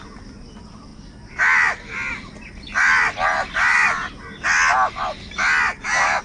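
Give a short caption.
A flock of house crows cawing: many short caws in quick runs, some overlapping.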